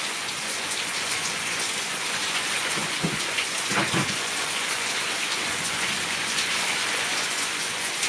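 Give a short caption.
Rain falling steadily onto a paved yard, a continuous even hiss of drops.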